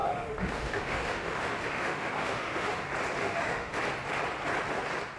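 An audience applauding: a dense, steady clapping that cuts off abruptly near the end.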